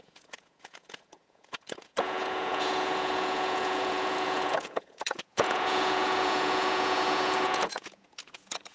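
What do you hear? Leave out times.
Metal lathe running, turning a steel Tesla Model S axle half-shaft while a lathe tool cuts it, a steady machine sound with a fixed hum.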